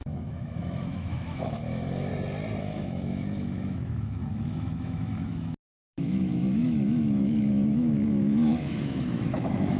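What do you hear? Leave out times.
Racing quad bike (ATV) engines revving hard, the pitch repeatedly rising and falling as the riders accelerate, back off and pass.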